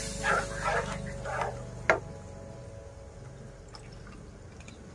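Milk poured into a pan of fried semolina, dripping and splashing, with a sharp knock about two seconds in; after that the sound settles to a quieter, even pour.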